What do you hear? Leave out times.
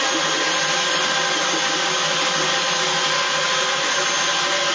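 Drill motor spinning the plastic impeller of a water vortex tube, a steady motor whine.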